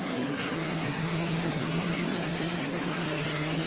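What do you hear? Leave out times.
The twin Pratt & Whitney R-2800 radial engines of a Northrop P-61 Black Widow running at a steady speed during the final pre-takeoff check, a constant drone with a low hum.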